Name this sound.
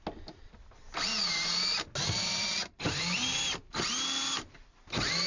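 cordless drill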